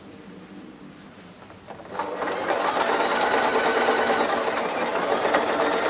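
Domestic Singer sewing machine, quiet at first, starting up about one and a half seconds in and then running steadily with rapid, even needle strokes as it stitches through thick fur fabric.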